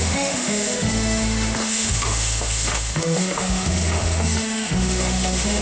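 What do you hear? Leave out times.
Sliced ginger, green onion and chili hitting hot oil in a nonstick wok and sizzling, starting right as they go in, while a wooden spatula stirs them around.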